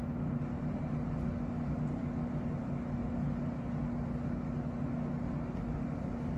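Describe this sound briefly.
Window-type air conditioner running: a steady low hum with an even hiss.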